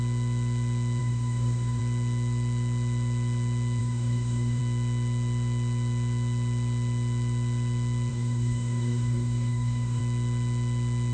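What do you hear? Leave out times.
Steady electrical mains hum, a low, unchanging drone with fainter higher overtones, and nothing else heard over it.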